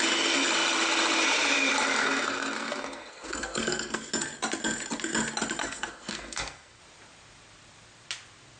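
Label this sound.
hand mixer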